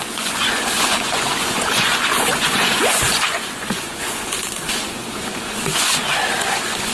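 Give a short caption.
Water sloshing and splashing in muddy lake shallows as a waterlogged log is dragged out by hand, with several sharp knocks.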